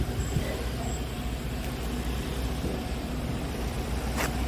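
Scania R410 tractor unit's diesel engine idling with a steady low rumble. A brief sharp hiss sounds about four seconds in.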